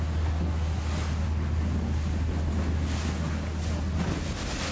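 Steady low drone of an open canal tour boat's engine under way, with wind gusting on the microphone a few times.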